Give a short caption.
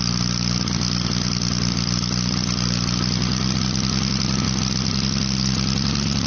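Hand-built three-cylinder four-stroke model ship diesel engine running steadily.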